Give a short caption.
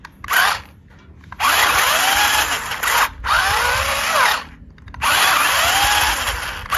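Electric drive motor and gears of a toy RC rock crawler whining in short throttle bursts, the pitch rising and falling with each burst, while its wheels spin in loose dirt on a steep slope.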